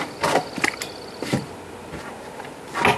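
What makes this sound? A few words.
lumber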